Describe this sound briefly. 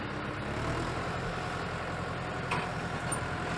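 McCormick B95 Max tractor's diesel engine running steadily under load as it pulls a tine cultivator through dry soil.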